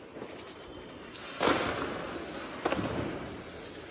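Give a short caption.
Diwali fireworks: a ground fountain (anar) hissing and crackling as it sprays sparks, with several sharp firecracker bangs going off at irregular intervals.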